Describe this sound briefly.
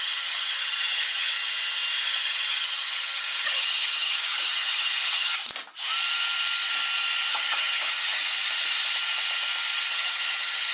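A few sharp clicks and knocks from a bar clamp being slid and tightened.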